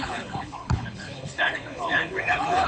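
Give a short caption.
Football being kicked on a grass pitch: sharp thuds of boot on ball.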